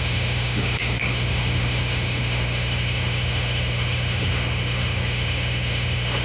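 A steady low hum, broken about half a second in by two sharp clicks in quick succession.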